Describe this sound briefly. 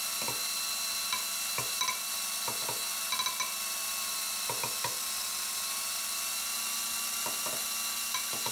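DeWalt cordless drill running steadily with a spoon in its chuck, whisking eggs in a glass bowl; the spoon clicks against the glass now and then.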